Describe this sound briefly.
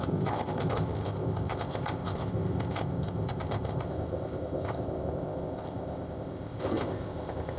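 Belt grinder running with a steady hum and light rubbing contact.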